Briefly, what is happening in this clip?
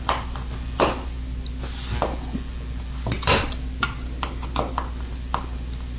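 Hand screwdriver tightening screws into a plastic keypad back plate on a wall: scattered small clicks and taps.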